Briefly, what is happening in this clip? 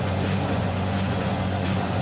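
Several Hotpoint front-loading washing machines running together on a spin-only cycle, their drums turning at low speed with a steady motor hum.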